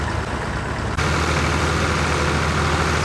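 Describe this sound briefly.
Tractor engines running steadily while pulling cultivators through the soil.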